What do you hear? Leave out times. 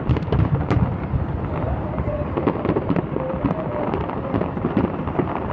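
Fireworks display: many aerial shells bursting in quick, irregular succession, sharp bangs and crackles over a steady low rumble.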